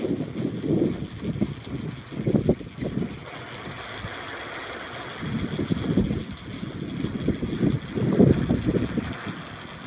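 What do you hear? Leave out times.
Gusty wind rushing over the microphone around a spinning wind turbine, swelling and dying away in several gusts, with a faint steady high whine underneath.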